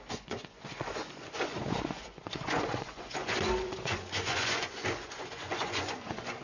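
Metal stovepipe from a hot-tent wood stove being taken down and handled: light scraping and knocking of the pipe sections, with two sharper knocks a little before halfway, the second a loud metallic clank that rings briefly.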